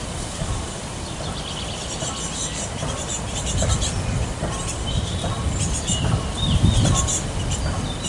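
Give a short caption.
Small songbirds calling and singing in short, high, rapid phrases, repeated many times. Under them a low rumble swells a couple of times.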